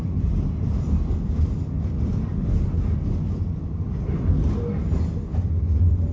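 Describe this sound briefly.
A BKM-60102 tram running along its track, heard from inside the passenger saloon: a steady low rumble of wheels on rail and the running gear.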